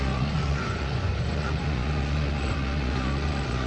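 Off-road buggy's engine running steadily as it drives along a dirt track, under a steady rushing noise.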